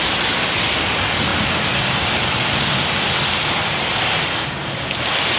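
Water spraying steadily from the shower head of an Eccotemp L5 portable propane tankless water heater and splashing down, briefly a little softer about four and a half seconds in.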